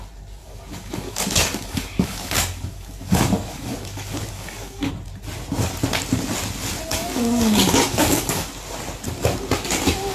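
Plastic wrapping and a plastic bag crinkling and crackling as they are snipped and pulled off a cardboard box, in a run of irregular sharp crackles, the loudest near the end. About seven and a half seconds in comes a short, falling, voice-like sound.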